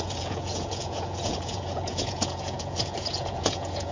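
Fishing boat's engine running at a steady idle, a low drone, with a few sharp knocks and clicks over it.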